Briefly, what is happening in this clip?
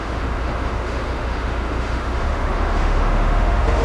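Freight train hauled by an FS E655 electric locomotive rolling past, its covered wagons giving a steady rumble of wheels on the track.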